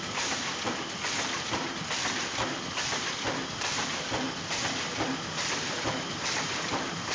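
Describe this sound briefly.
Automatic sheet feeder of a pneumatic die-cutting machine running, taking corrugated board sheets off the stack one after another: a loud, continuous mechanical clatter with an even, quick rhythm.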